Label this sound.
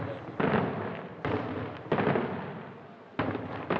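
fireworks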